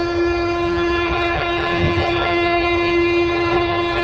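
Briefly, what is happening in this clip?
Foundry sand muller running, a steady machine whine with several tones stacked over one another and an uneven low rumble underneath for much of the time, while it mixes moulding sand.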